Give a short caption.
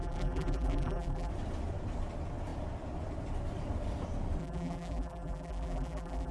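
Cabin noise inside a MAN Lion's City articulated city bus with a biogas engine, under way: a steady low rumble from the engine and the tyres on the road.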